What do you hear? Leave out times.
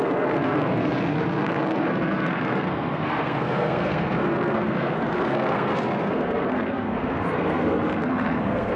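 Jet noise from a Sukhoi Su-35S fighter's twin afterburning turbofan engines during an aerobatic display, loud and continuous with a slowly wavering tone.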